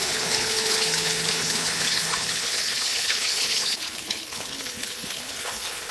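Fish pieces deep-frying in hot oil in a wok, a steady sizzle that drops to a lower level about three and a half seconds in.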